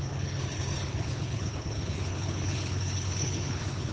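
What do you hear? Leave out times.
GE B40-8 diesel-electric locomotive running under power as it comes out of a tunnel and approaches. Its low engine drone grows steadily louder, with a thin high steady whine above it.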